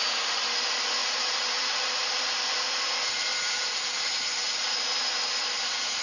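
Corded circular saw starting abruptly and then running steadily as its blade cuts through a wooden post, a loud even whine over the sound of the blade chewing through the wood.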